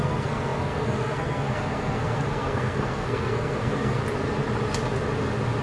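Steady hum of a kitchen fan, with a couple of faint clicks of a metal ladle against the wok about three and a half and four and a half seconds in.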